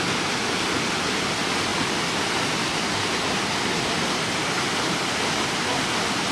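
Steady, unbroken rush of a mountain waterfall pouring over rocks into the pool below.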